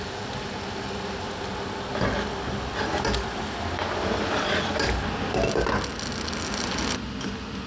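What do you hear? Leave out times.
Kitchen work.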